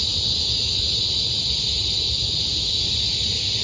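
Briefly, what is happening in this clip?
Insects droning steadily in one high, unchanging pitch, over a low steady rumble.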